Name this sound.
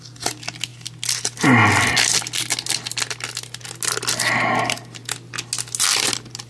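booster pack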